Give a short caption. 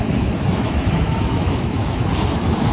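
Ocean surf washing and breaking against rocks, with wind buffeting the microphone.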